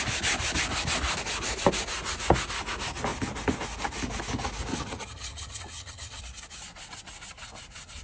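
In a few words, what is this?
pressure washer and scrub brush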